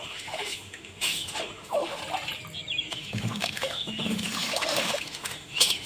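Water sloshing and splashing in a steel basin as hands swish and rub pumpkin leaves to wash them, with dripping as the leaves are lifted out near the end.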